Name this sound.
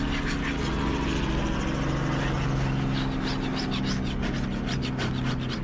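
paint scraper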